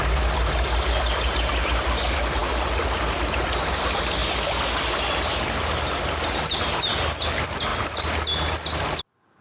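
Nature ambience of running water with a low rumble under it; from about six seconds in, a bird chirps a quick run of short falling notes. It all cuts off suddenly near the end.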